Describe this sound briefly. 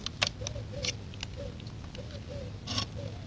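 Irregular light clicks and taps from a hand-held model multirotor being handled and tilted.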